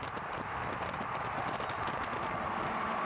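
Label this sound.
road traffic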